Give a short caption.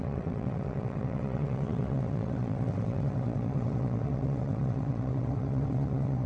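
Bus engine running with a steady hum over road and cabin noise, heard from inside the bus during the ride.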